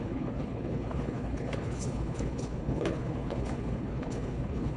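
Fingers pressing and working epoxy putty onto a vinyl window frame, giving light taps, clicks and short scrapes, the sharpest click about two and a half seconds in, over a steady low background rumble.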